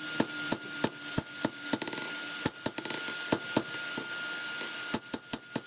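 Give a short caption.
Blacksmith's hand hammer striking a bowie knife blank forged from a lawnmower blade, held in tongs on the anvil.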